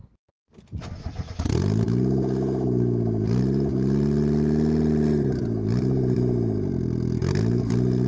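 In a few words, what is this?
car engine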